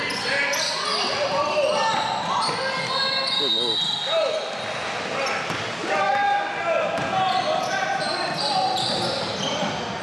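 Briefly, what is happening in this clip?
Basketball game in a gymnasium: steady chatter from spectators, with a basketball bouncing on the hardwood court now and then. The sound echoes in the large hall.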